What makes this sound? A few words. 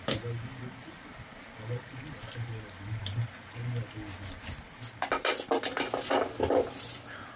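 knocking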